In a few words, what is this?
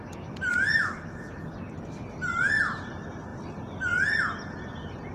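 bird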